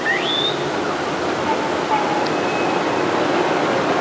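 Steady background hiss and room tone of an old recording, with a faint short rising chirp about a third of a second in and a faint thin tone around the middle.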